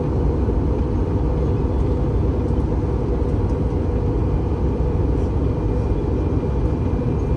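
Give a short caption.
Steady cabin noise inside an Airbus A321 airliner in flight: a dense, even rush of airflow and engine drone heard from a window seat, with a faint high whine.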